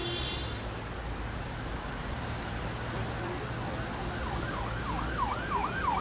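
Steady low traffic rumble, joined about four seconds in by an emergency vehicle siren wailing quickly up and down, several cycles a second.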